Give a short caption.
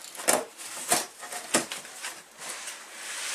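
A knife slitting the packing tape on a cardboard box: short scrapes and scratches of the blade on tape and cardboard.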